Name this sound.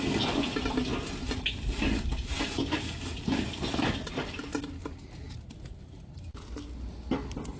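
charcoal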